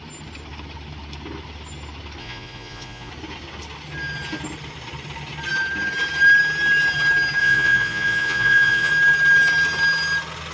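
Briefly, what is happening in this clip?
Heavy-equipment diesel engines running with a steady low hum.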